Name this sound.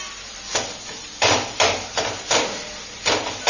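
stirring spoon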